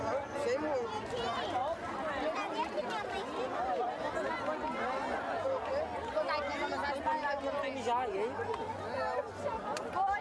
In the beach - Happy New Year!
1 January, ~01:00